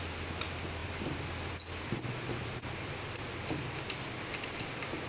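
A pen squeaking on paper while lines are drawn: several short, very high-pitched squeaks, bunched about one and a half to three seconds in, with a few light clicks.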